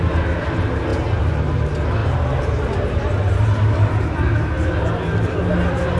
Friedrichstraße, Berlin, Deutschland - sound of demonstration
Friedrichstr. Berlin, sound of 1000s of people in the street, during a demonstration about climate change
(Sony PCM D50, Primo EM172)
Berlin, Germany, 1 December 2018